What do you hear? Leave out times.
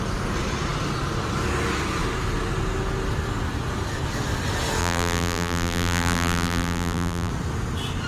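Steady roadside traffic noise from passing vehicles.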